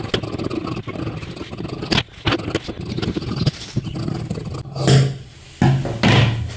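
Scissors cutting through folded cloth around a lining pattern: a steady crisp rasp of snips, with three louder short sounds about one and a half, four and a half and six seconds in.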